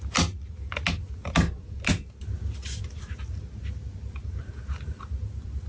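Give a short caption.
Small sharp clicks and taps of a precision screwdriver and loose metal and plastic parts handled inside an open laptop.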